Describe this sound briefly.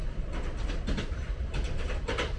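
Ride noise inside a moving electric train carriage: a steady low rumble with frequent irregular clicks and rattles from the wheels and car body.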